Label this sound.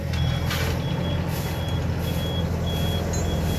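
reversing alarm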